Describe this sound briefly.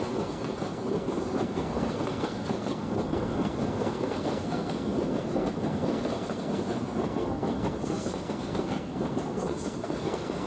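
Covered hopper cars of a freight train rolling past close by: a steady, loud rumble of steel wheels on the rails, with brief high squeals a few times.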